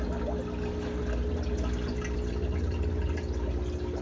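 Aquarium bubbler: air bubbles from an air stone rising and popping at the water surface with irregular small drips and ticks, over a steady low hum.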